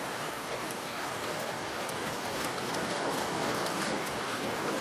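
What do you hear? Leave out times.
Steady rain falling, with two low rolls of thunder.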